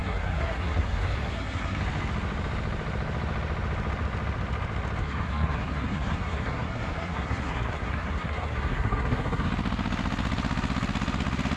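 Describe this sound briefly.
Two-cylinder diesel engines of Ursus C-330 tractors running steadily under load while pulling ploughs through heavy soil.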